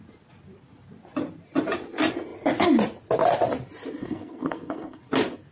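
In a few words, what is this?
voice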